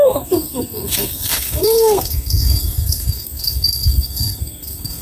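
Two short animal calls, each rising and then falling in pitch, about two seconds apart.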